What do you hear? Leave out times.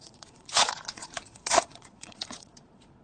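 A trading-card pack's wrapper being crinkled and torn open.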